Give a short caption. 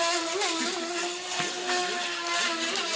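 Electric motor of a small radio-controlled V-hull racing boat whining as it runs across the water, its pitch climbing and wavering as the throttle changes.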